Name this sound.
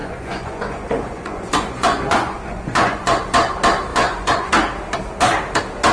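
hammer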